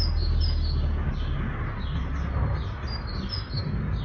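Small birds chirping in short, high notes that recur every half second or so, over a steady low rumble.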